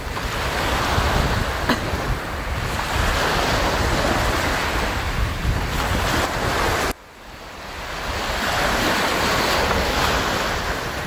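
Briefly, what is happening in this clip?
Small waves breaking and washing up a gravel-and-shell beach.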